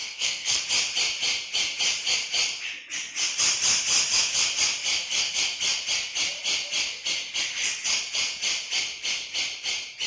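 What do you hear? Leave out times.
Grey-cheeked bulbul (cucak jenggot) giving its 'besetan' chatter.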